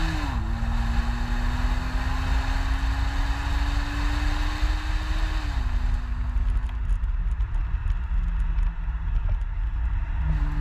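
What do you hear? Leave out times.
BMW E92 328i's 3.0-litre inline-six, heard through a muffler-delete exhaust from just behind the car.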